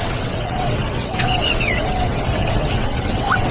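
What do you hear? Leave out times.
Natural ambience of birds and insects.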